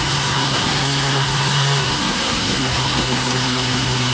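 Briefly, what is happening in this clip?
Toyota JZX's 1JZ straight-six engine running hard under drifting, heard from inside the cabin, its pitch rising and falling with the throttle.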